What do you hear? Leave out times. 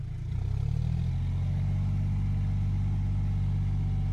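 John Deere tractor's diesel engine running under load as it hauls cage wheels and an implement through a flooded, muddy field.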